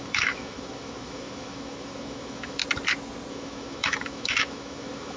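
Sparse keystrokes on a computer keyboard: about seven separate key presses in small clusters, one near the start, three around the middle and three about four seconds in, over a faint steady hum.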